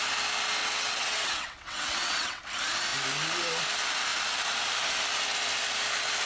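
Corded electric hedge trimmer running steadily with a hum while its blades trim the side of a hedge. Its motor twice briefly spins down and back up, about one and a half and two and a half seconds in.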